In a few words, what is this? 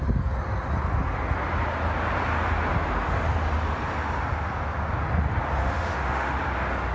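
wind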